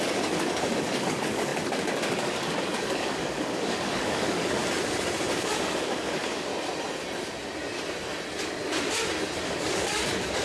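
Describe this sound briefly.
A train's cars rolling past at speed, a steady rolling noise with wheels clacking over the rail joints.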